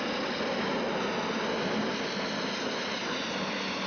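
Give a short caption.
Airbus A350-941 airliner on landing approach passing low overhead.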